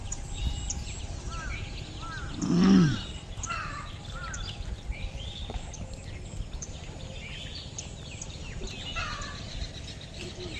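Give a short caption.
Birds chirping and calling in many short, scattered notes over a low outdoor rumble.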